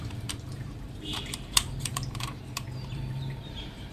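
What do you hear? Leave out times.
Small scattered clicks and taps of diecast model vans being handled: metal bodies, doors and plastic parts knocking against fingers and each other.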